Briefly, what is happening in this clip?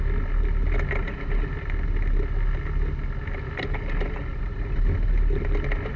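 ATV engine running steadily while riding a rough, rooty trail, with scattered knocks and rattles as the machine goes over rocks and roots.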